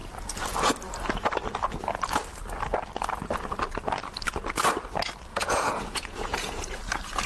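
Instant noodles being slurped and chewed wetly, in quick irregular smacks and clicks, with the loudest slurp about four and a half seconds in.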